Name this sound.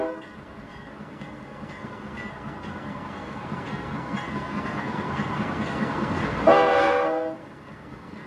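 locomotive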